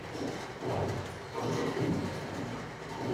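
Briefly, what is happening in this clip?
Air bottle washing machine running on a conveyor line. Plastic bottles clatter along the conveyor.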